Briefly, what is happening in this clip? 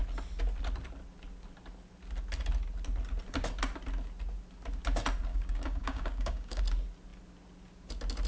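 Typing on a computer keyboard: quick runs of keystrokes broken by short pauses.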